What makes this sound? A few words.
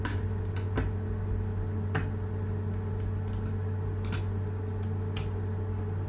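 rolling pin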